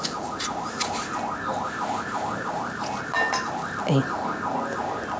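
A knife blade clinks once against a glass bowl about three seconds in, with a short ring. A faint warbling tone rises and falls about four times a second throughout.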